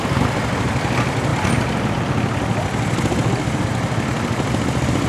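Steady engine and road noise of traffic passing close by: a small car and then a van drive past.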